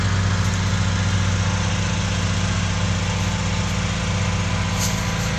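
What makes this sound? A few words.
engine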